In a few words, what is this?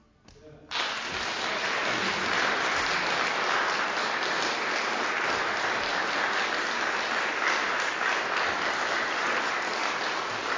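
audience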